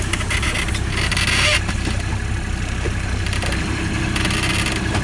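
Boat engine running at a low, steady idle, with a rushing noise over it; the sound cuts off abruptly near the end.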